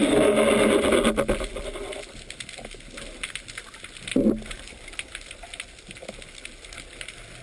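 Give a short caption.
Water rushing and gurgling against a submerged camera on a speargun.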